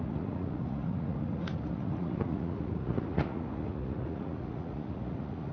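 Twigs and leaves brushing and snapping against the phone as it pushes into a hedge, with several sharp cracks around the middle, over the steady hum of a running air-conditioner outdoor unit.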